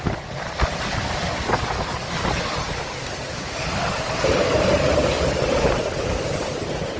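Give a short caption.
Hurricane-force wind buffeting the microphone on a sailboat, over the rush of waves.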